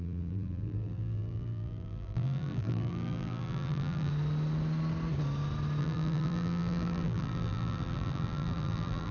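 Kawasaki Z900RS inline-four engine pulling under throttle, its pitch rising steadily. It gets louder about two seconds in, and the pitch drops slightly twice, near five and seven seconds in, as he shifts up.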